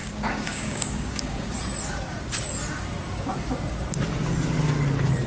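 Outdoor village ambience with hens clucking. About three and a half seconds in, a sharp click comes and a low steady hum sets in and carries on to the end.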